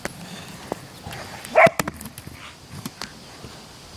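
A dog barks once, short and sharp, a little under two seconds in, with a few light knocks around it.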